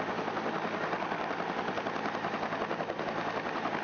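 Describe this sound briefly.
Two-bladed Bell Huey-family military helicopter flying low overhead, its main rotor beating with a rapid, steady chop.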